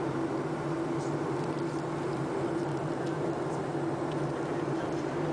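Jet airliner cabin noise in cruise flight: a steady engine and airflow drone with a constant low hum.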